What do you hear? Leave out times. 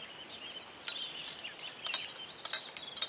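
A metal spoon stirring coffee in a camping mug.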